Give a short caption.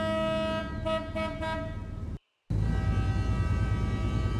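NY Waterway ferry's ship horn blasting. One long blast breaks into a few short toots.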